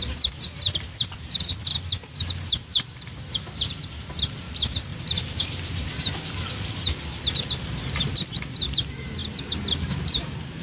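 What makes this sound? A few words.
chicks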